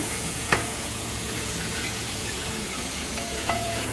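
A steel ladle stirring a large aluminium pot of rice and meat cooking over a gas burner, with a steady sizzle. There is one sharp knock of the ladle on the pot just under a second in.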